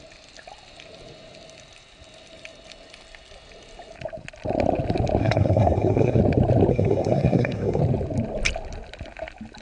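Water moving around a camera held underwater, muffled by its housing, with scattered faint clicks. About four and a half seconds in it turns suddenly much louder and low, rushing for about five seconds before fading.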